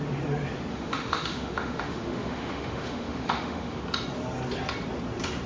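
A pair of dumbbells clinking against each other during dumbbell deadlift reps: a handful of short, sharp metallic clinks at irregular intervals.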